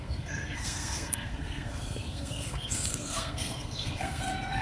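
Wind rumbling steadily on the phone microphone, with faint bird calls in the distance and a single click about a second in.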